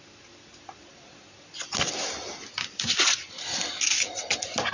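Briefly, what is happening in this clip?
Coating being scratched off a paper National Lottery scratchcard on a cardboard surface.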